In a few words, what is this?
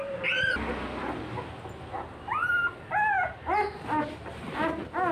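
puppy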